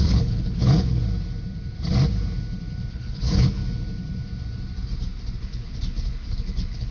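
The 1996 Camaro Z28's 5.7-litre LT1 V8 running rough at idle, surging four times in the first half and then settling, as it struggles not to stall at a stop.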